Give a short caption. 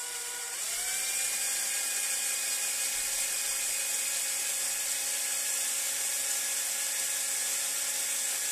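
Cordless drill running, driving a small two-stage 1:25 cycloid reduction gear, with a steady whine.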